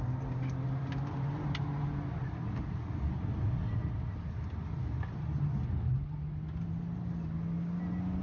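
Car engine heard from inside the cabin, running steadily at low speed, then rising in pitch as the car accelerates from about six seconds in, over a steady road noise.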